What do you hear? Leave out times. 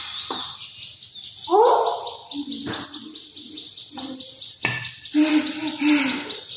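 Wooden rolling pin knocking and rolling over a stone rolling board as roti dough is rolled out, in short irregular strokes.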